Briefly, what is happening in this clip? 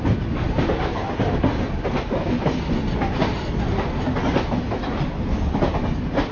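Indian Railways express passenger train running, its coach wheels clattering steadily over the rail joints with a continuous rumble.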